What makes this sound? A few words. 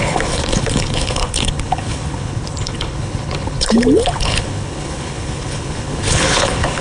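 fish splash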